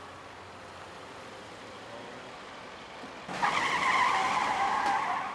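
A car's tyres squealing as it pulls away fast, starting about three seconds in and lasting about two seconds before fading.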